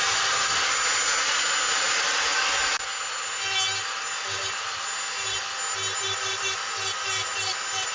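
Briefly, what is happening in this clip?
A few faint handling taps.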